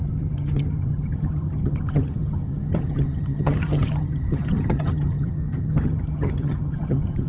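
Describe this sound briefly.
Open-water ambience on a fishing kayak: a steady low rumble of wind on the microphone and water against the hull, with scattered light knocks and ticks from the boat being handled.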